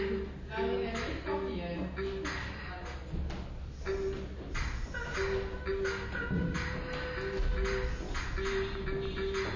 basel, dreispitz, shift festival, zelt, installation im zugwagon - basel, dreispitz, shift festival, installation im zugwagon 02
von denise kratzer&jan jänni in einem zugwagon + publikum
soundmap international
social ambiences/ listen to the people - in & outdoor nearfield recordings